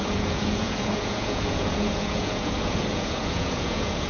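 Fire tender's pump engine running steadily while its roof-mounted monitor jets water, a loud even rushing noise with a low drone underneath.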